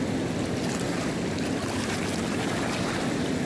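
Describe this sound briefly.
Steady low rumble of wind on the microphone over lapping sea water.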